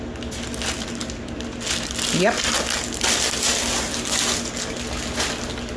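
Clear plastic outer wrapping of a snack multipack crinkling as it is handled in the hand, in a run of crackles mostly between about one and a half and four and a half seconds in.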